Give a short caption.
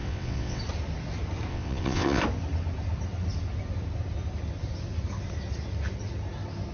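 Handling of an old hard drive in a scrapped metal computer case.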